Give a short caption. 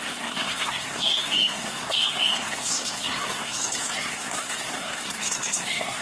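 Steady trickling, running water, with several short bursts of bright bird chirps, a few quick chirps at a time.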